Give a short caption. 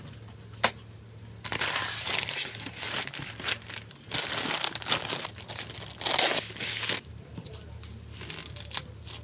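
Packaging being opened by hand with a craft knife: bursts of tearing and crinkling as tape, plastic and a cardboard mailer are cut and pulled apart.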